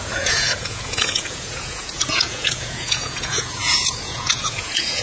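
Close-up eating sounds of two people chewing grilled fish, with several sharp, crisp crunches spread through.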